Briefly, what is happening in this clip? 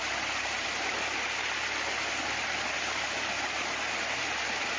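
Tubewell water gushing under strong pressure from an outlet pipe into a concrete tank, splashing and churning over a person sitting in it: a loud, steady rush with a low, even hum beneath.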